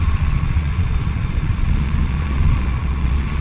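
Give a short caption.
Go-kart engines idling steadily.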